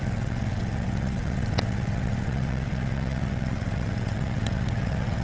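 Welder-generator engine running steadily: a low, even hum. A couple of faint sharp ticks sound over it, about two seconds in and near the end.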